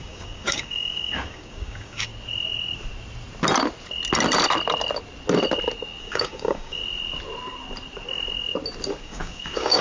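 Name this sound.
handling noise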